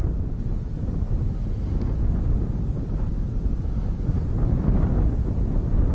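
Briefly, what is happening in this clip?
Wind buffeting the microphone: a low rumble that swells and eases in gusts.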